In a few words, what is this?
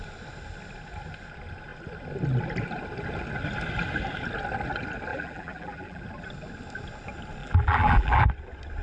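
scuba bubbles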